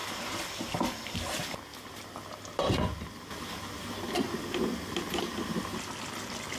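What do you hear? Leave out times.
A wooden spatula stirs and scrapes spiced masala and chicken pieces around a nonstick kadai while the oil sizzles.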